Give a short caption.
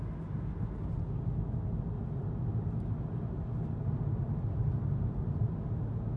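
Steady low rumble of tyre and engine noise inside a car cruising at motorway speed.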